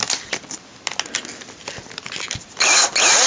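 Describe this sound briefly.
Cordless drill driving a 10-32 tap through the set-screw holes of a drill gearbox housing.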